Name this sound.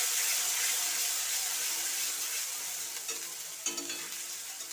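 frying paste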